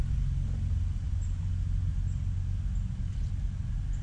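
Steady low rumble of road traffic going by.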